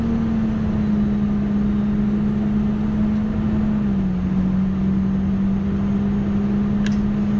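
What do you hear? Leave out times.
Ride sound inside a Nissan Diesel KL-UA272KAM city bus on the move.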